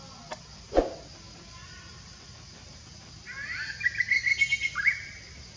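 A bird chirping in a quick run of short notes about three and a half seconds in, ending on a rising note, after a few faint clicks and a sharp knock about a second in.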